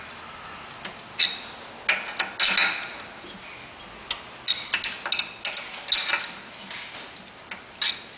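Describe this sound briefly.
Metal wrench clicking and scraping against the brass fittings of a carpet-cleaning truckmount's chemical pump, in irregular short clinks, some ringing briefly, as the fittings are turned and tightened back on.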